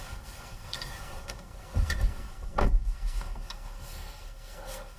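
Handling noises inside a car's cabin: low rustling and a thud, then one short, sharp knock about three seconds in.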